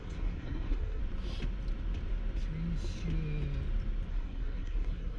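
Car driving, a steady low rumble of road and engine noise heard inside the cabin, with the driver's voice briefly about halfway through.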